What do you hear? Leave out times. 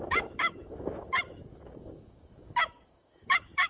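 Pomeranian barking in short, sharp, high-pitched yaps, about eleven barks, singly and in quick pairs.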